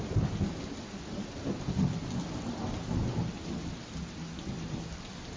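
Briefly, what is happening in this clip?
Steady rain.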